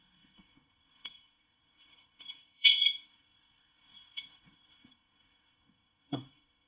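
Paper towel rubbing over a cast iron pot, with a few light taps. About two and a half seconds in, a single sharp ringing metallic clink from the pot, and about a second before the end a dull knock as the pot's feet come down on the wooden bench.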